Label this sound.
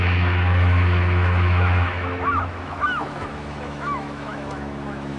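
ship horn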